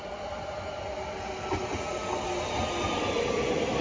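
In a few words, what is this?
electric train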